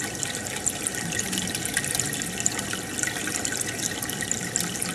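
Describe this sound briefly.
Aquarium aeration: a steady stream of air bubbles rising and breaking at the water surface, giving a constant watery trickle and fine crackling patter.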